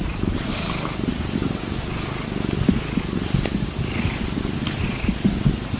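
Domestic cat purring faintly and steadily while its head is stroked.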